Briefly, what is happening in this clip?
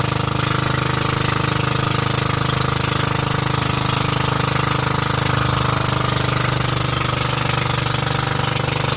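Pumpboat engine running steadily under way, a loud, even engine note that holds at one speed throughout.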